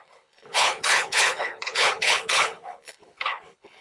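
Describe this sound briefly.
A hand tool scraping across wood in quick back-and-forth strokes, coming in bursts of three to six strokes with short pauses between.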